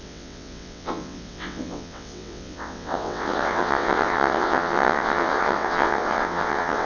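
A sharp click of a snooker cue ball being struck, then a few scattered claps that build into steady audience applause for about four seconds.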